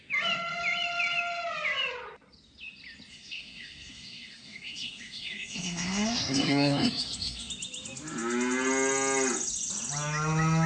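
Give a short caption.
Cattle mooing.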